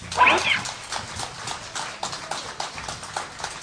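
A single high, arching whoop from a listener, then faint, fairly steady clapping at about five claps a second from a small audience.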